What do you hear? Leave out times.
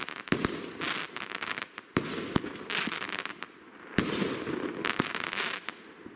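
Pyromax Ignis 19-shot 30 mm firework battery firing: a long, continuous run of launch bangs and bursts in the air, one after another without a break.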